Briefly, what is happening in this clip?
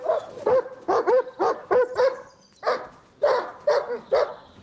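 German Shepherd dogs barking at an approaching stranger.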